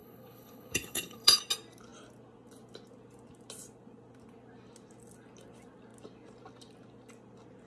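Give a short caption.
Close-up chewing and lip smacking of a mouthful of shrimp, with scattered small clicks throughout.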